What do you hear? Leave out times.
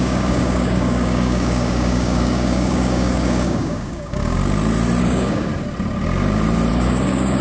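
JCB 3DX Eco Xpert backhoe loader's diesel engine running hard under digging load, its pitch dropping briefly several times and climbing back up each time, with a steady high whine above it.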